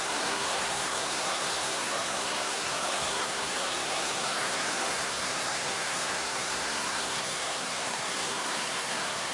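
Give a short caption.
Waterfall pouring into a rock pool, a steady, even rush of falling water.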